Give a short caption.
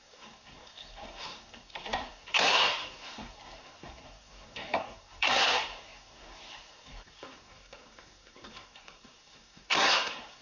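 Cordless nail gun firing nails into wooden wall trim.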